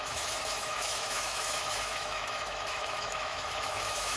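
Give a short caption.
Chopped onion, pumpkin and carrot sizzling and crackling as they cook in a stainless steel pot on the hob, slowly growing louder, over a steady whine from the hob.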